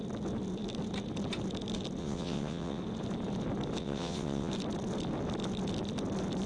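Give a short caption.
Steady wind rushing over the microphone of a camera mounted on a road bike moving at speed, with tyre noise on the asphalt and many small clicks and rattles from the bike over the road surface.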